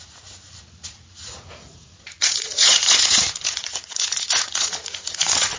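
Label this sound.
foil wrapper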